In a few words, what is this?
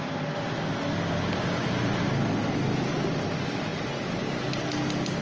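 machine parts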